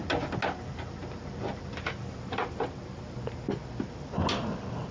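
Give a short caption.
Scattered light clicks and taps from hands handling parts inside an open desktop PC case, at an irregular pace.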